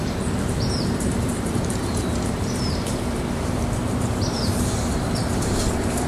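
A bird repeating short, high chirps, each a quick falling note, roughly once a second, over steady outdoor background noise with a faint low hum.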